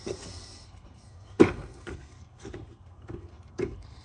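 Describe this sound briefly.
Tools and metal parts handled on a wooden floor: scattered knocks and clunks.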